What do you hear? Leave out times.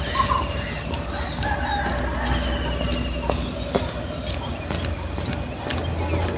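Birds calling.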